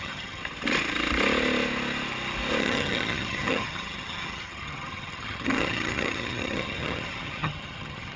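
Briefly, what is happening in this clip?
KTM 450 XC-W dirt bike's single-cylinder four-stroke engine running on rough singletrack, its sound rising and falling with the throttle. Frequent short clatters and knocks from the bumps shake the camera.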